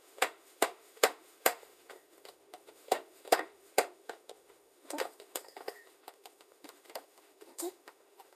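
Shoe stomping repeatedly on a glass pipe on a hard floor: about a dozen sharp knocks and clinks at irregular intervals, and the glass does not break.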